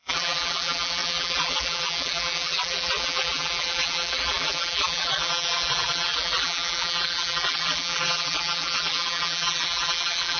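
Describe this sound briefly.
Angle grinder with a wire brush scouring rust off a cast iron cauldron.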